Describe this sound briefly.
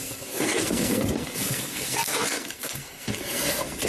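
Cardboard shipping carton and its packing being handled: irregular rustling, scraping and knocking as a boxed appliance is dug out of the carton and lifted onto a table.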